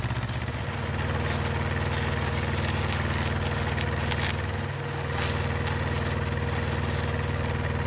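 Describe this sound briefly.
Dando Terrier drilling rig's engine running.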